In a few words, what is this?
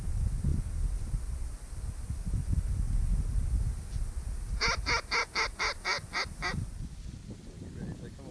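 goose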